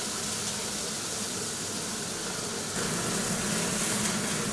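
Food sizzling in frying pans on a restaurant stove: a steady hiss that gets a little louder about three seconds in.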